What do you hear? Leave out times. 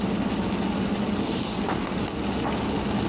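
Car driving on a wet road, heard from inside the cabin: a steady engine hum whose pitch shifts a few times over a constant tyre hiss.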